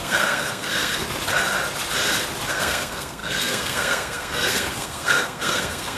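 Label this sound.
breathing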